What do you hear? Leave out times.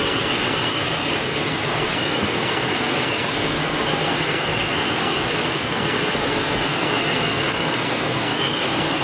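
Besta SK-520S CNC wood rotary cutting machine (veneer peeling lathe) running steadily while peeling a log into veneer: a continuous mechanical noise with a thin, steady high whine.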